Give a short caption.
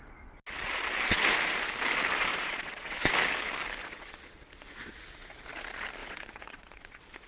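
Hand threshing of paddy.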